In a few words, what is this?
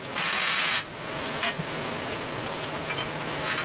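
cordless drill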